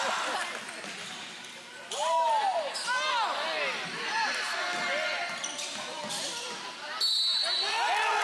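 Basketball being played on a hardwood gym floor: sneakers squeaking in short chirps, the ball bouncing, and spectators' voices echoing around the gym. The squeaking is busiest about two to three and a half seconds in.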